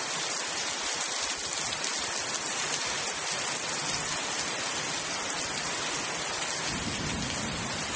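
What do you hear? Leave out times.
Heavy tropical rain pouring down on forest trees and soaked ground: a steady, loud hiss.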